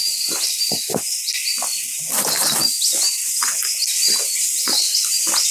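Footsteps at a walking pace on a wet garden path, one cluster louder about halfway through, over a light patter of rain. Short, high chirps repeat throughout.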